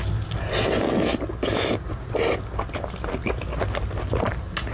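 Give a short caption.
Close-miked eating: a person chewing soft, chewy tteokbokki rice cakes in creamy rose sauce, with many small wet mouth clicks. A few louder slurps come through.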